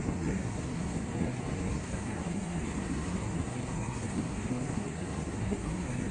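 Steady wind buffeting the microphone on a moving river cruise boat, over the rush of water along the hull.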